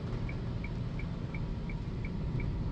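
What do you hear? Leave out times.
Car cabin noise while driving on an expressway: a steady low rumble of road and engine noise.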